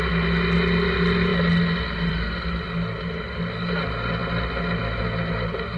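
Honda GL1100 Gold Wing's flat-four engine running steadily, with wind and road noise on a handlebar-mounted camera. It gets gradually quieter from about two seconds in as the sidecar rig slows.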